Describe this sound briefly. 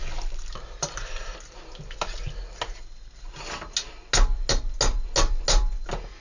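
A spoon stirring and scraping food in a small stainless steel pot on a portable gas stove, with scattered clinks against the metal.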